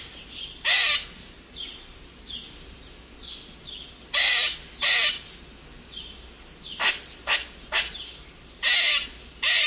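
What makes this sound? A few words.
snake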